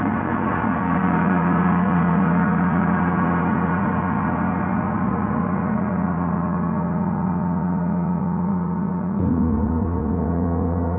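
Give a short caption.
Paiste Saturn planetary gong, tuned to D at 147.85 Hz, played with a mallet.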